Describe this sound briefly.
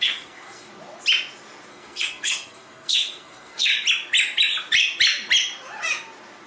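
Congo African grey parrot making a string of short whistles, chirps and squawky squeaks, one at a time with pauses between.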